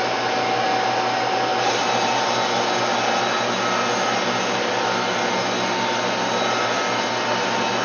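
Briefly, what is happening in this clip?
Wood-Mizer LT50 band sawmill running under load, its band blade sawing through an oak log.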